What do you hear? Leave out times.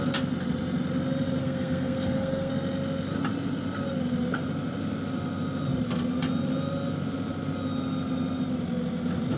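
JCB backhoe loader's diesel engine running at low revs.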